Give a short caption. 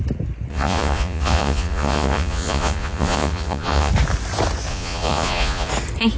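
Footsteps and rustling close to the microphone, made up of irregular short scuffs and knocks.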